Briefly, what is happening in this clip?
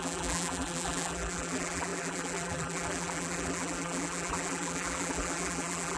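Flash-flood torrent of muddy water and debris rushing past in a steady, loud wash of noise.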